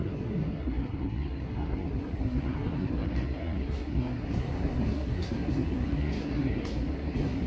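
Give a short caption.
Cabin sound of a new Woojin-built Korail Line 3 electric multiple unit running along the track: a steady low rumble of wheels and running gear.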